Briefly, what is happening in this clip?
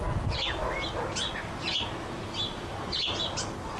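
Crimson rosellas calling: many short high chirps and whistles.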